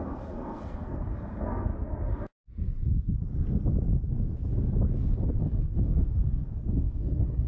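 Wind buffeting the microphone, a low rumbling noise with irregular gusty knocks. It cuts out for an instant about two seconds in, then comes back a little louder.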